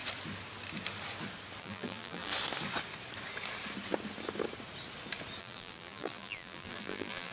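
Insects chirring steadily at a high pitch, with faint scattered snaps and rustles of leaves and branches as seriguela fruit is pulled by hand from the tree.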